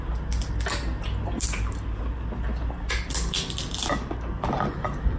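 King crab leg shell being cracked and pulled apart by hand: irregular sharp cracks and clicks, coming thickest about two and a half to three and a half seconds in.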